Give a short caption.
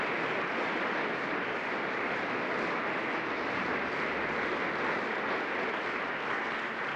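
Concert audience applauding steadily.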